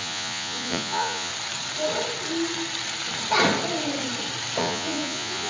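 Turkey pieces, zucchini and mushrooms sizzling steadily in a hot non-stick frying pan. There is a faint tick about half a second in and a louder short crackle about three seconds in.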